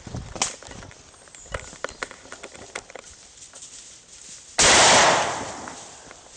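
A hunting gun fires once about four and a half seconds in, so close that the shot clips, and the report dies away over about a second. Before it, footsteps and rustling in dry leaf litter.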